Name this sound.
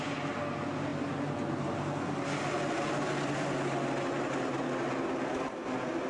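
truck engine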